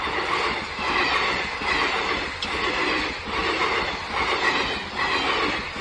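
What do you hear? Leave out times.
Nepal Railway diesel multiple-unit train.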